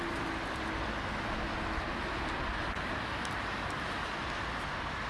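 Outdoor city street ambience: a steady low rumble of traffic and general street noise, with one short sharp sound about three seconds in.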